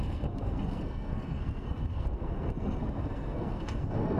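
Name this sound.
bicycle riding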